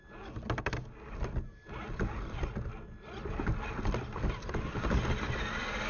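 Scale RC rock crawler driving, picked up by a camera mounted on the truck: electric motor and drivetrain running, with many irregular clicks, knocks and rattles from the chassis and body. It grows louder toward the end.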